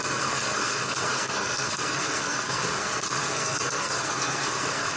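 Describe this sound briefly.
Steady rain-sound ambience, an even hiss of falling rain, with small scattered crackles of burning firewood.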